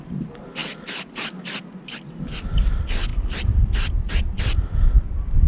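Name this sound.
spray can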